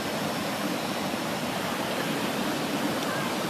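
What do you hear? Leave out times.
Rushing water of a waterfall stream cascading over a rocky bed: a steady, even rush.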